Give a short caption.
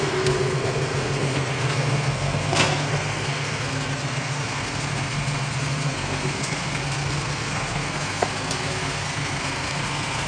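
Jeep engines idling and running at low speed on a rocky off-road trail, a steady hum.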